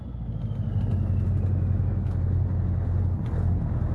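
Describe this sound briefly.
Scania 143 truck's V8 diesel engine running, heard close to its welded exhaust pipe.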